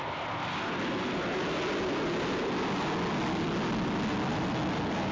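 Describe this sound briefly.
Shockwave jet truck's three afterburning jet engines running at full thrust as the truck speeds down the runway.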